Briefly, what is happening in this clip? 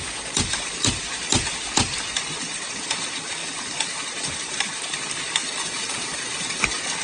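Hand hammer striking at the foot of a wooden fence post.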